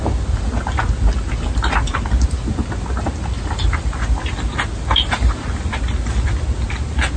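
A person chewing a mouthful of jjajangmyeon (noodles in black bean sauce): soft, irregular wet mouth clicks, with a slightly louder one right at the start.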